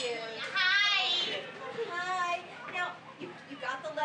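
High-pitched voice giving two drawn-out, wavering cries, about one and two and a half seconds in, amid other voices.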